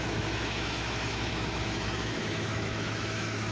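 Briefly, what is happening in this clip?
Truck-mounted well-drilling rig running steadily.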